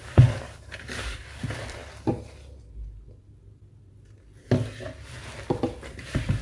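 A gloved hand kneads and presses a damp mixture of crumbled rice cakes, tomato paste and water in a bowl: irregular soft thumps and knocks of the hand and mix against the bowl. There is a break of near silence about two and a half seconds in, then the knocks resume.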